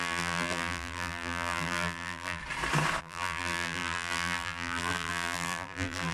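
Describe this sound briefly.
Loose Lego pieces rattling and clattering in a plastic storage tub as a hand rummages through them.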